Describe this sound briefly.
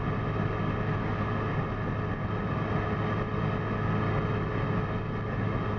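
Goggomobil's small two-stroke twin engine running steadily while the car cruises along a country road, with wind and road noise.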